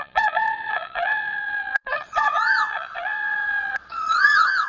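A rooster crowing twice, each crow about two seconds long. A second, warbling call rises and falls over the second crow and goes on near the end.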